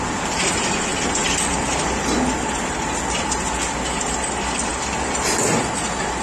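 Steady workshop hum with a few light metal clicks as steel is handled on a manual pipe-bending table, and one louder metal clank about five seconds in.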